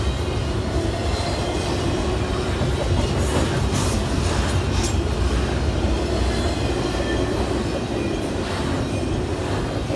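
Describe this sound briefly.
Double-stack intermodal well cars rolling past close by: a steady rumble of steel wheels on rail, with thin, high wheel-squeal tones running through it and a few sharp clicks.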